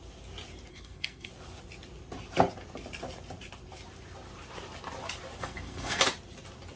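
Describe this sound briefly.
A small cardboard box being opened and handled, its contents shifted about inside: quiet rustling.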